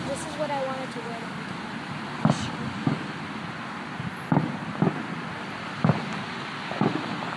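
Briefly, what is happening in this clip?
Fireworks and firecrackers going off around the neighbourhood.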